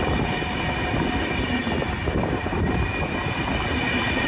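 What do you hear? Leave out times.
PKP Intercity passenger coaches rolling slowly past along a platform: irregular knocks and clatter from the wheels on the track, with a steady high whine throughout.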